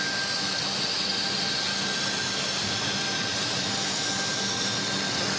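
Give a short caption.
Industrial panel-processing woodworking machinery running: a steady loud mechanical din with a constant low hum and a thin high whine over a dense hiss.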